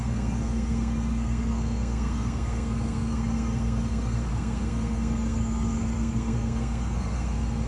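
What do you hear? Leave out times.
Cabin noise of a Boeing 717-200 on approach with flaps extended: a steady low drone of its rear-mounted Rolls-Royce BR715 turbofans and rushing air, heard inside the cabin, with a steady hum tone running through it.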